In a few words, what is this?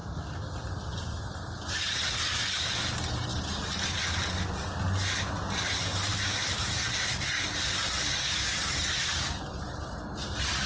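trowel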